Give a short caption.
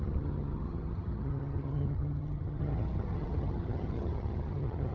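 A car engine pulling away and accelerating.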